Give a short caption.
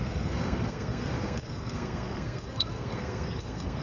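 City street ambience heard while walking: a steady low rumble of traffic, with light, irregular high jingling and clicking throughout.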